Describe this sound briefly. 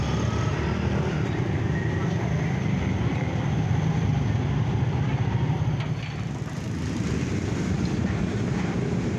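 Samosas deep-frying in a large wok of hot oil: a steady, loud sizzling hiss with crackles, over a low steady rumble.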